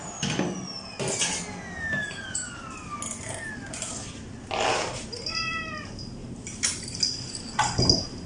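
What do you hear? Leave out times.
Pet grooming dryer blowing air through its hose.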